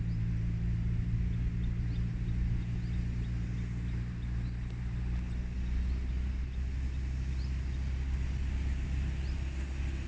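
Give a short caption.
Subaru Forester's flat-four boxer engine running at low speed as the SUV crawls over rough grassy ground in X-mode.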